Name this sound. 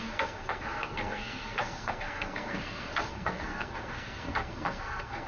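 baby swing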